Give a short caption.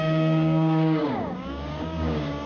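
Engine revving: its pitch dips and climbs, holds, drops sharply and climbs again as if through a gear change.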